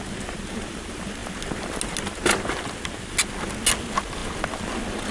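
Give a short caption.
Bicycle ridden over a bumpy dirt road: steady tyre and riding noise, with sharp knocks and rattles from the bike at irregular moments as it hits bumps and ruts.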